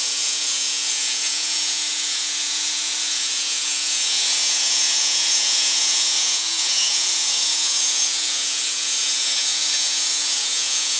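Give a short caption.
Small electric angle grinder running with an abrasive disc against a stainless motorcycle muffler, grinding smooth the solder used to patch holes in it. Its steady whine dips in pitch briefly a few times as the disc bears on the metal.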